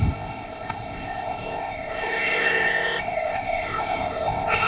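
A siren repeatedly sweeping down in pitch, about two to three sweeps a second. A steady, higher blare joins it for about a second midway and again briefly near the end.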